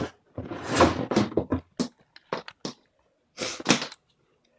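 Rustling and clattering of objects being handled and moved about, in several bursts with a few sharp clicks, while a multimeter is fetched.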